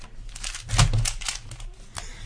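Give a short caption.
Foil trading-card pack wrappers torn open and crinkled by hand, a run of rips and rustles that come and go.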